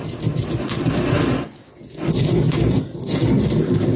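Stone pestle grinding toasted cumin seeds, coriander seeds and black peppercorns in a stone mortar: a steady gritty crunching and scraping, with a brief pause about two seconds in.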